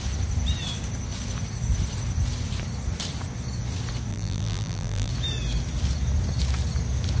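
Outdoor park ambience: a steady low rumble with scattered faint clicks, and two short, high, falling bird chirps, one under a second in and one past the middle.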